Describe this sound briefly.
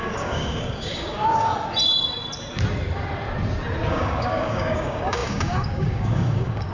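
A basketball being dribbled and bounced on a hardwood gym floor during play, with players' and coaches' voices calling out in a large indoor hall.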